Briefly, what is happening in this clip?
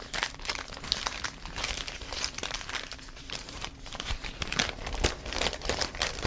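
Paper bags being crinkled and crumpled: a continuous dense crackling made of many small sharp crackles.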